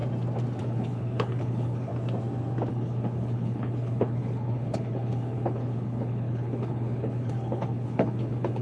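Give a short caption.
Cabin noise inside a Tokaido Shinkansen car as it pulls along the platform and stops: a steady low hum.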